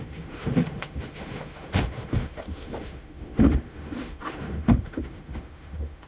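Handling noises: cloth rustling and a few soft knocks, the loudest about halfway through as a round bread board is set down on a cloth spread on the floor.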